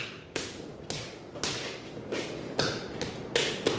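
Hands slapping and rubbing over the surface of a large sculpture in repeated strokes, about two a second, each a sharp slap trailing off into a brief rasp.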